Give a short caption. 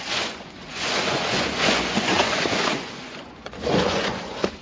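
Plastic trash bags and loose paper rustling and crinkling in several stretches as gloved hands dig through a dumpster.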